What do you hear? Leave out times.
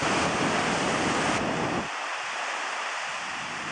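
Steady rushing noise of large waterfalls, with gusts of wind on the microphone at times. The sound shifts abruptly several times as the recording cuts from one fall to another.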